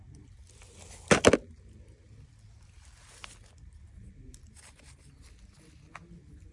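A hand digging and crumbling through damp pink sand, with faint scattered clicks and soft scraping. A pair of loud, sharp sounds comes a little under one and a half seconds in.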